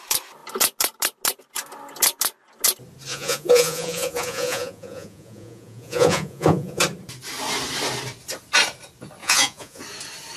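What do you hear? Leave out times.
Pneumatic brad nailer firing brads into pine pallet wood: many sharp single shots, some spaced out and some in quick runs.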